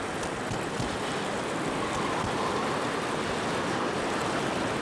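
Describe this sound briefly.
Ocean surf washing against a rock ledge.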